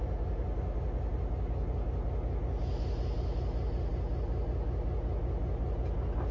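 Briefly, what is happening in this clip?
Diesel locomotive engine running loudly close by as it backs onto a passenger coach.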